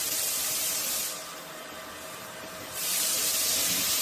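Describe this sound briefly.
Tube sterilizer running, with a steady high hiss of steam over a faint steady tone while it heats to its sterilizing temperature.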